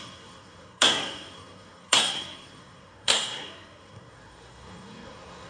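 A sledgehammer striking steel on a crane's lattice boom: four ringing metallic clangs about a second apart, each dying away, then quieter.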